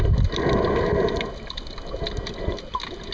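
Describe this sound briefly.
Muffled underwater water noise picked up by a submerged camera: swirling, gurgling water with many scattered sharp clicks.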